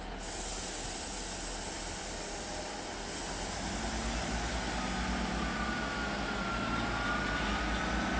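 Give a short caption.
Class 158 diesel multiple unit pulling away and accelerating past close by, its underfloor diesel engines working harder and growing louder. A thin high whine climbs in pitch as it gathers speed.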